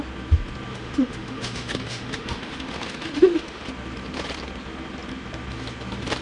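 Rustling of a paper fast-food wrapper with scattered small clicks and taps of eating at a table, and a few brief vocal sounds.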